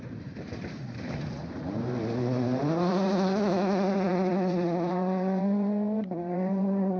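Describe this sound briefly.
Peugeot 208 T16 R5 rally car's turbocharged four-cylinder engine approaching.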